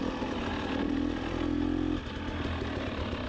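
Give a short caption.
2020 KTM XC-W 300 TPI two-stroke dirt bike engine revving up and down over and over as the throttle is worked on a trail ride, with a few sharp knocks.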